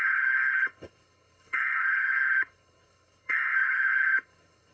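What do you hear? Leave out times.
Emergency Alert System test signal.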